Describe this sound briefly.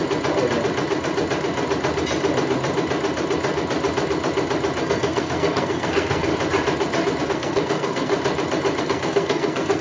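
Computerized embroidery machine stitching steadily in a fast, even needle rhythm as the hoop moves the fabric under the needle, on a test stitch-out.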